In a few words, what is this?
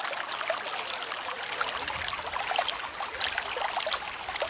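water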